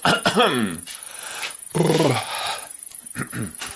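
A very high-pitched whine like a frantic chirping cricket, an unwanted noise in the recording's audio that the host himself cannot hear, runs under a man's voice. The voice makes two long wordless sounds that fall in pitch, one at the start and one about one and a half seconds in.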